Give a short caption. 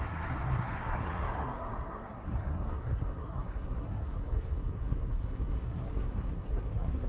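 Wind rushing over the microphone of a GoPro Hero8 on a moving bicycle, a steady low rumble.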